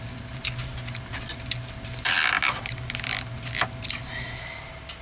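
Small clinks and scrapes of a metal knife against a glass jam jar as jam is scooped out, with one louder rattling clink about two and a half seconds in and a scraping sound near the end.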